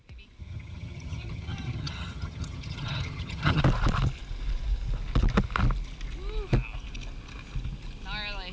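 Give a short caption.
Wind buffeting the camera microphone and water sloshing around a small boat, with a heavy low rumble.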